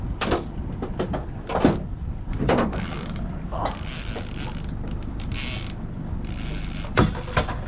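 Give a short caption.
Fishing reel working against a hooked coho salmon: several short runs of buzzing, ratcheting clicks from the reel, with a few sharp knocks, over a steady low rumble.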